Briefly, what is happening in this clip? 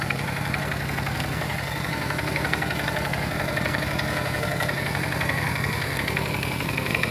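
Single-cylinder diesel engine of a Kubota walk-behind two-wheel tractor running steadily.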